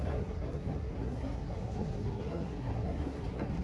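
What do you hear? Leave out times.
Freight cars rolling across a steel girder railway bridge: a steady, heavy rumble of wheels on rail.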